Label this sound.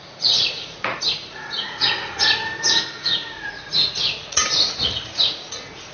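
bird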